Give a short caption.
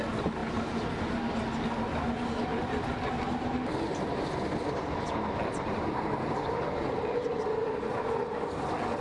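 Rapid-transit train heard from inside a moving passenger car: a steady rumble and rattle of the wheels on the track, with steady whining tones from the running gear.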